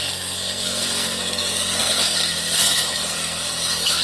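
Petrol brush cutter's small engine running steadily while its blade cuts roadside grass, with one brief louder burst about three seconds in.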